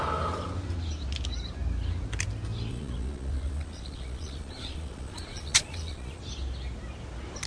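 Outdoor ambience with small birds chirping now and then over a steady low hum, and one sharp click about five and a half seconds in.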